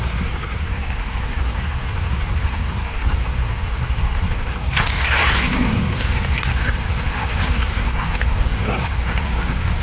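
Steady low wind rumble on the microphone. About halfway through comes a brief rustle as a man wading at the water's edge reaches down into the tall grass, followed by a single sharp click.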